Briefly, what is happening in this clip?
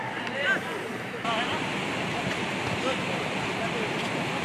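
Football players shouting calls to each other across the pitch.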